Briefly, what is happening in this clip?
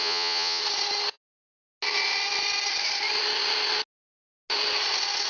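Handheld rotary tool running at high speed with a steady whine, grinding down a plastic part.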